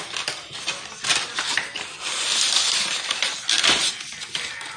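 Toy packaging being handled: a clear plastic bag and cardboard rustling and crinkling in the hands, with small clicks throughout and one sharp click about three and a half seconds in.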